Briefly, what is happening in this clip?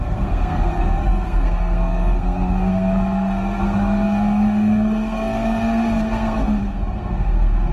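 BMW 318ti Compact's four-cylinder engine heard from inside the stripped race car's cabin, running hard at racing revs.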